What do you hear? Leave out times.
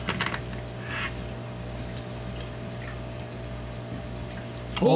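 A steady low hum with a few faint clicks and taps.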